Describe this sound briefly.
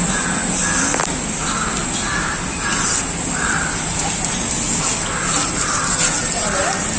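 Crows cawing in runs of several calls, over a steady high hiss.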